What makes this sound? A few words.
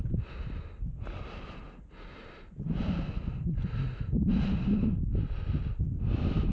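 breathing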